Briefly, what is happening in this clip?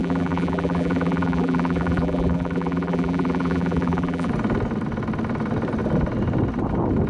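Small petrol outboard motor running steadily on a small aluminium boat, with a few sharp knocks and clatters on the hull as a pike is landed and unhooked.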